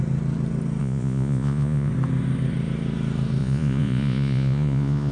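Car engine running with a steady low hum while the vehicle drives slowly.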